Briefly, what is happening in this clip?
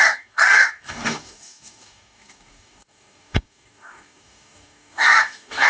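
House crow cawing in harsh calls.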